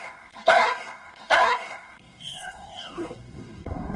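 A dog barking three times in quick succession, loud and sharp, followed by a drawn-out cry that falls away in pitch, a howl.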